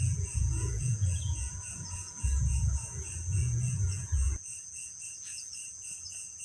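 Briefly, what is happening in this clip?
Steady insect chorus: a continuous high, rapidly pulsing chirring.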